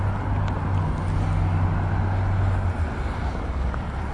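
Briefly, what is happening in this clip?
Wind rumbling on the microphone, with the low steady hum of a motor vehicle's engine from traffic underneath.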